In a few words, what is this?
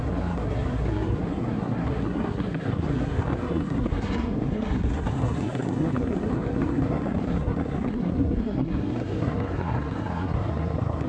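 ATV engine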